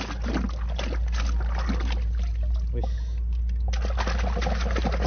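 Muddy water splashing and sloshing in a plastic tub as a hand scrubs a small plastic toy truck under the water, with a short pause a little past the middle.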